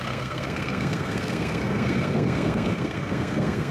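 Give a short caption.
A motor engine running steadily with a low hum.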